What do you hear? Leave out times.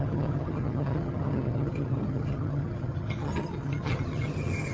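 Kubota M6240 tractor's four-cylinder diesel engine running steadily under ploughing load while its disc plough cuts through dry soil and stubble.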